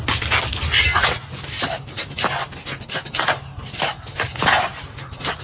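Dry sand and cement being stirred by a gloved hand in a plastic basin: a series of irregular, gritty scrapes.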